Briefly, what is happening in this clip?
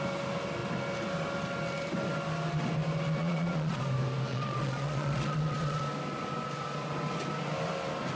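Outboard motor driving a RIB across choppy sea, with wind and rushing water.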